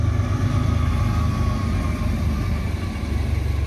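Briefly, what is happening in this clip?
Union Pacific mixed freight train passing.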